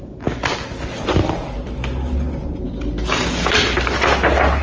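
A paper picture book being handled and its pages turned: a few soft taps and clicks, then paper rustling and crinkling that gets busier from about three seconds in.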